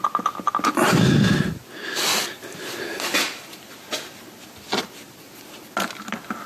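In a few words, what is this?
hydraulic lifter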